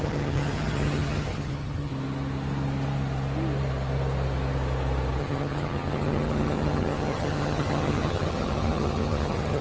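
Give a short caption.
Diesel engines of heavily loaded trucks running as they pass close by.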